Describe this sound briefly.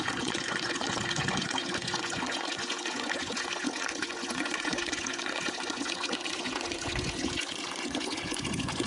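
Water running steadily from a spring-fed village fountain (çeşme).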